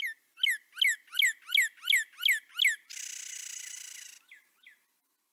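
Northern cardinal singing: a run of about eight loud whistled notes, each sliding steeply down in pitch, then a fainter fast buzzy trill about three seconds in and two short closing notes.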